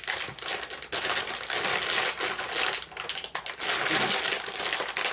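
Sealed plastic popcorn bag crinkling in irregular bursts as hands tug and pull at its top, struggling to tear it open.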